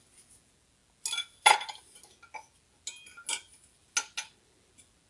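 Short metallic clinks and taps as a camshaft locking tool is handled and set against the exposed camshafts and cylinder head of a BMW N42 engine; about six irregular clinks, the loudest a little under one and a half seconds in.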